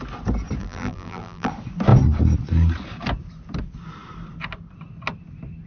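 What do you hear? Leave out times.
A new car battery being shifted and pressed down into a Chevy S10's battery tray: a run of plastic knocks, scrapes and clicks.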